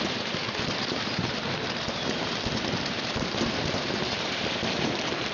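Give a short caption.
Massed firecrackers and fireworks going off all over the city: a dense, unbroken crackle of countless rapid pops and bangs that blend into a steady roar, like heavy rain.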